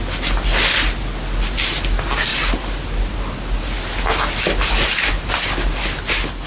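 Soft, scattered swishes of a layered tulle dress and light steps of heeled sandals as the wearer turns and poses, over a steady low hum.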